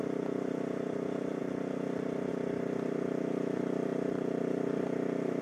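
Motorcycle engine running steadily at cruising speed, an even hum with no change in revs.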